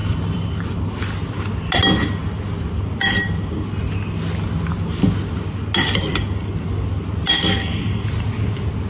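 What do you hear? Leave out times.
A metal spoon clinking against a ceramic bowl while tossing a dressed squid salad: about a dozen sharp, ringing clinks at irregular intervals, some in quick pairs and clusters.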